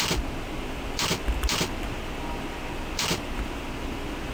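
Computer keyboard keys tapped about five times at uneven intervals while a name is typed through a Chinese input method, over a steady hiss.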